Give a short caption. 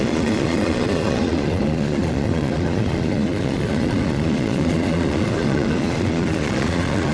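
Norfolk Southern intermodal freight train rolling past close by: a steady, loud rumble and clatter of steel wheels on rail, with a few sharper clacks.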